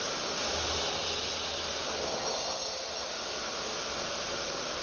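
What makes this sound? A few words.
CO2 jet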